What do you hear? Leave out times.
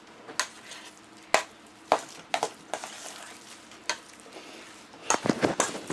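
A metal spoon stirring mashed sweet potato and potato in a stainless steel bowl, making irregular scrapes and clinks against the bowl.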